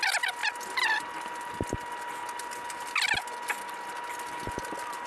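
A wrench clicks lightly and sparsely against the reed-cage bolts of a two-stroke dirt bike engine as they are tightened by hand. Three short, high, wavering squeaks come near the start and about three seconds in, over a faint steady high tone.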